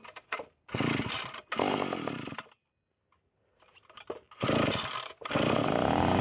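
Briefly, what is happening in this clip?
ZID Taiga 214 vintage two-stroke chainsaw being started: a series of short bursts as it is pulled over.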